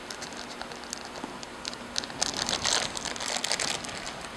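Parchment paper being peeled off the bottom of a baked cake layer: faint, soft crinkling with scattered small ticks, busier in the second half.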